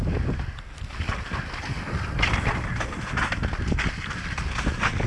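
Mountain bike descending wet rock slabs at speed, heard from a helmet camera: wind rushing over the microphone with a rumble and a run of rattles and knocks from the bike and its tyres on rock.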